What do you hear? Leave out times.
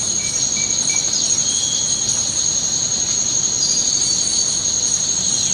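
A steady chorus of rainforest insects.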